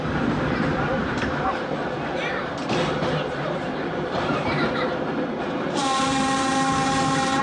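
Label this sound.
trolley whistle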